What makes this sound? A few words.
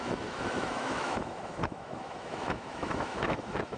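train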